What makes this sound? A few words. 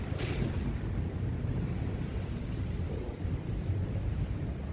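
wind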